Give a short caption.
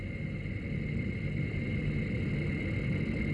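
A steady low rumble with a thin, high, steady whine above it, growing steadily louder.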